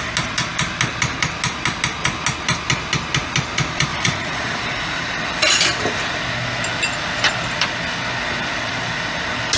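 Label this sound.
jar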